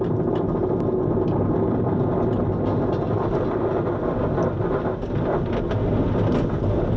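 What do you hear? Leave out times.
Inside a Schempp-Hirth Cirrus sailplane's cockpit during an aerotow takeoff.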